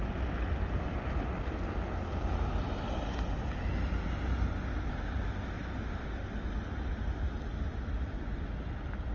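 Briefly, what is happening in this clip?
Steady city traffic noise: cars running along a street, an even wash of sound with a strong low rumble throughout.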